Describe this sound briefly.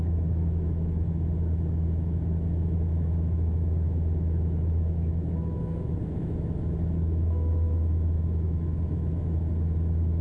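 Steady low drone of a Saab 340's turboprop engines and propellers heard inside the passenger cabin during descent.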